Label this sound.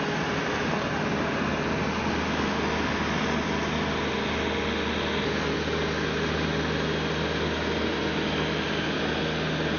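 skid-steer loader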